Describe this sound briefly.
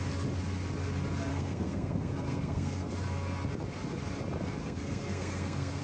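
Low, steady drone of a ferry's diesel engines, with a few held tones above it, over a wash of wind and churning water.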